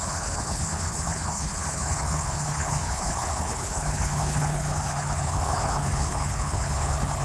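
Outdoor evening ambience: a steady high chirring of insects over a low rumble of distant traffic, with a steady engine hum setting in about three and a half seconds in.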